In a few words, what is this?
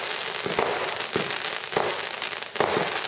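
fireworks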